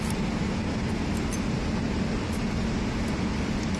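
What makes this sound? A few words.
machinery hum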